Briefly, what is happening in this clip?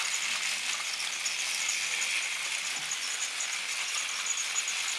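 Two battery-powered Trackmaster Thomas toy trains running on plastic track: a steady rattling whir of their small geared motors, with the wheels clattering over the track.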